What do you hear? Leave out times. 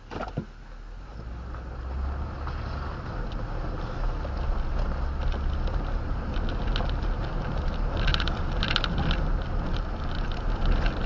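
Toyota Tundra pickup pulling away from a stop and driving on a gravel dirt road, heard from inside the cab.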